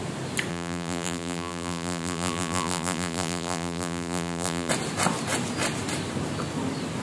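Knife sawing back and forth through a crusty loaf of bread on a plastic cutting board: a run of quick, faint scraping strokes, thickest from about halfway in, after a light knock at the very start.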